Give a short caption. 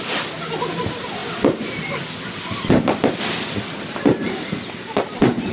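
Aerial fireworks display: shells bursting overhead in about a dozen sharp bangs at uneven intervals, some coming in quick runs of two or three.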